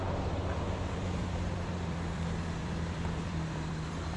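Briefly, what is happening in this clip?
Ford Bronco engine pulling at crawling speed up a rutted dirt trail, its note rising and falling with the throttle, with scattered knocks and crunches from the tyres on dirt and rock.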